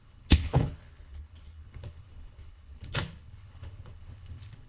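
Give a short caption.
Scattered sharp clicks and taps, about seven in all, of meter probes and small tools touching a TV circuit board, over a low steady hum.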